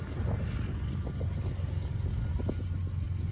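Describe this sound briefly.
Diesel locomotive at the rear of a Union Pacific freight train running past and moving away, its low, steady engine hum fading.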